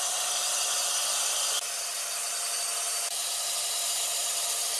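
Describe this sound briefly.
Bench bandsaw running and cutting through pine pallet boards: a steady rasping hiss of the blade in the wood over the motor's hum.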